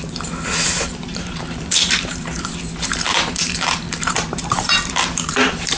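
Close-miked eating sounds while eating oven-fried chicken wings: wet mouth clicks, smacks and chewing, busier from about two and a half seconds in, over a faint low hum.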